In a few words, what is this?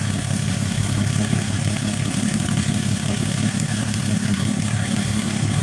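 diesel engine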